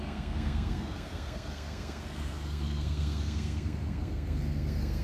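Truck's diesel engine running steadily, a low even drone with no change in speed.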